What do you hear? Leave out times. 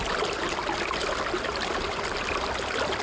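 Water trickling at a medium rate, a steady stream of small splashes and bubbling.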